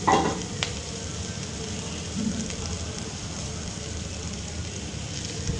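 Shredded cabbage sizzling in oil in a pan, a steady hiss, with two brief knocks in the first second.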